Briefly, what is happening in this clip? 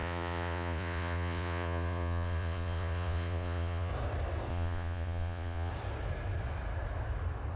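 Embraer E170 airliner's twin GE CF34 turbofans at departure power.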